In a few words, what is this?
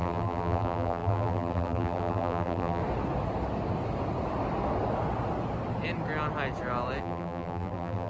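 traffic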